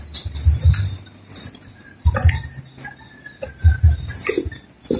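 Footsteps crunching over dry leaves and twigs, an uneven walking pace of about two steps a second, each step a short crackle with a dull thud underneath.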